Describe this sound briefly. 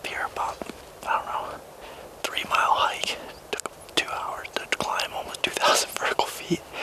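A man whispering close to the microphone in short phrases.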